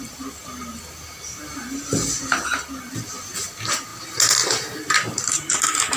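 Plastic tubs and a silicone pastry brush being handled and set down on a table: a scatter of light clicks and knocks, the sharpest about four seconds in.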